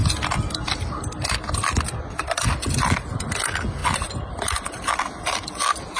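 A man biting and chewing the glass of a fluorescent tube light: a run of irregular sharp crunches and cracks.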